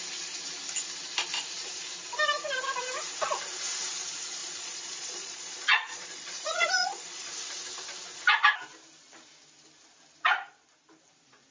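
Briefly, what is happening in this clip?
Wet yellow paste frying in hot oil in a frying pan.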